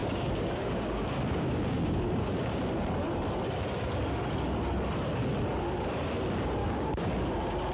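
Drift cars' engines revving hard, their pitch rising and falling, inside a continuous loud wash of engine and tyre noise.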